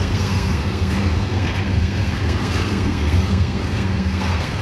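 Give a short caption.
Loaded coal hopper cars of a freight train rolling past close by: a steady, continuous low rumble of steel wheels on the rails.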